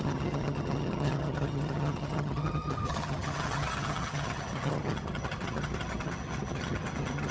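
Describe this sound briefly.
Wooden roller coaster train running on its wooden track.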